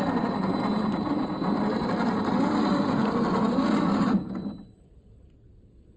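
Electric motor and geared drivetrain of a 1/10-scale RC crawler running as it drives, with a whine that wavers in pitch, cutting off about four seconds in and leaving only a faint background.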